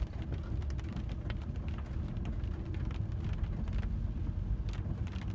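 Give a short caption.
Steady low rumble of a VW T4 campervan driving on a wet road, heard from inside the cab, with many sharp ticks of raindrops striking the windscreen and bodywork.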